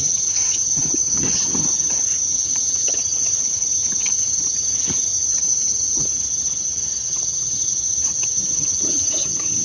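Steady high-pitched chorus of night insects, with faint knocks and rustles of a sack being handled.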